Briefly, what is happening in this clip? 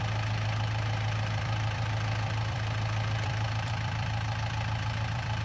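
Kubota tractor's diesel engine running steadily, driving a PTO post-hole auger boring into the ground.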